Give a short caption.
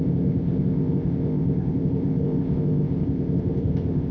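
Steady cabin noise inside an Airbus A320-232 airliner in descent: an even rush of airflow and its two IAE V2500 engines, with a steady hum under it and a few faint clicks.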